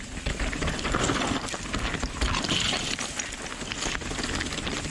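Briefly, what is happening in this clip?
Nukeproof Dissent 290RS mountain bike riding down a rocky shale trail: tyres crunching over loose stone, with the bike rattling and many small knocks.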